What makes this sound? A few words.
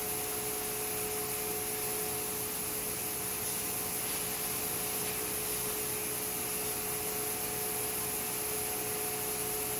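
machinery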